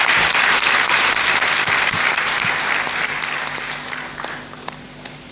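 Hall audience applauding, with one nearby person's sharp claps at a steady pace of nearly four a second standing out from the crowd's clapping. The applause thins out over the last few seconds and stops.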